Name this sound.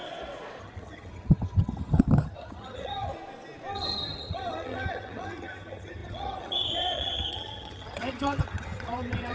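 whistle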